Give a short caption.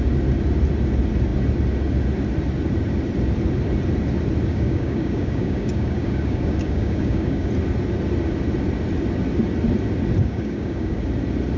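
A car driving, heard from inside the cabin: a steady low rumble of engine and road noise.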